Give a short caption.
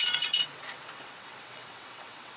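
Scattered metallic clinks and light knocks of a brake caliper being handled and fitted back over the rotor.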